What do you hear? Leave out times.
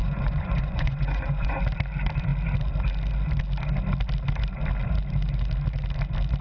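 Steady low rumble of wind and trail vibration on a camera riding on a mountain bike along a dirt trail.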